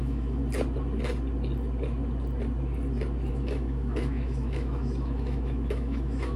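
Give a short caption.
Close-miked chewing and wet mouth sounds, a string of short irregular clicks, over a steady low hum.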